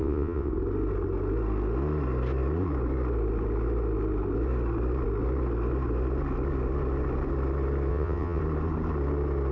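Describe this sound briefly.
Off-road dirt bike engine running hard, its pitch rising and falling several times as the throttle opens and closes.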